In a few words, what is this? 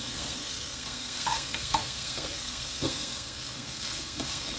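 stir-frying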